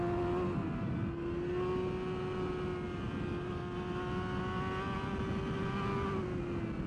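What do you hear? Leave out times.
BMW S1000RR inline-four race bike engine heard from onboard at speed, with wind rushing over the microphone.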